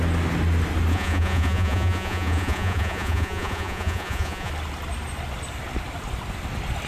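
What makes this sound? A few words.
frying, stream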